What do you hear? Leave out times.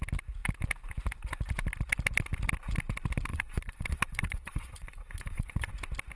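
Downhill mountain bike ridden fast down a rough dirt trail, heard from a helmet-mounted camera: heavy wind rumble on the microphone with a constant rapid clatter and knocking of the bike over bumps and rocks.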